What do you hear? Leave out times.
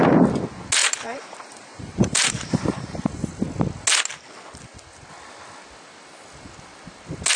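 Rifle shots.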